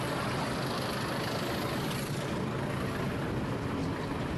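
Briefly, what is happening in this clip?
English Electric Class 20 and Class 50 diesel locomotives working hard under power at either end of a passenger train, with the carriage wheels clattering over the rails, heard from an open carriage window.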